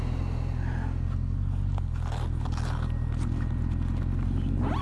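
Motorcycle engine idling steadily as a low, even drone, with a few faint clicks and rustles over it.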